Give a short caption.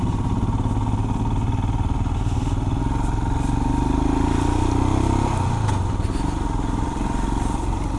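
Motorcycle engine running at low speed, heard from the rider's seat over a steady rush of road and wind noise.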